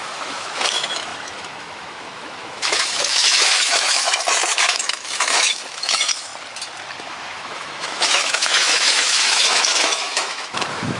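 Broken CRT glass shards crunching and clinking in several stretches of a second or two, with a dull thump a little before the end.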